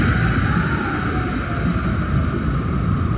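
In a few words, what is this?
breathing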